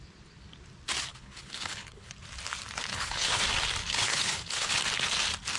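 Dry fallen leaves crunching and crackling as a toy monster truck is pushed through them by hand. A single crackle comes about half a second in, and the crunching grows louder and denser from about two and a half seconds in.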